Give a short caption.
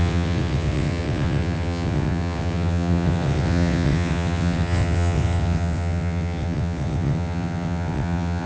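Street traffic: motor scooters and cars passing close by, a steady engine rumble.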